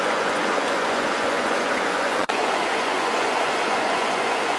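Shallow, rocky river flowing: a steady rush of water, broken by a brief dropout about halfway through.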